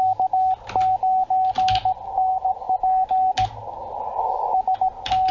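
Morse code (CW) from an amateur radio station on the 40-metre band, heard through an online WebSDR receiver: a steady single tone keyed on and off in dots and dashes at a slow sending speed, over receiver hiss. The keying breaks off for about a second after the middle, then resumes. A few computer keyboard clicks sound as the code is typed out.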